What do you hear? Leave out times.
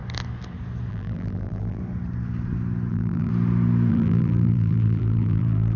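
A motor engine passing by with a low, even drone.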